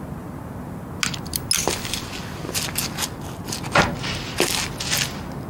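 A scattered series of sharp clicks and cracks, the loudest about two seconds in and again about four seconds in, over a faint hiss.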